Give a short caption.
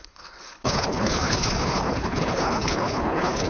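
Enduro dirt bike ridden down a rough forest trail.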